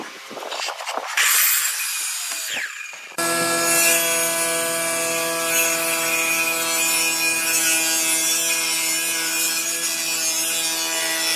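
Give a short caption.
A sliding compound miter saw cutting through a wood plank in loud bursts.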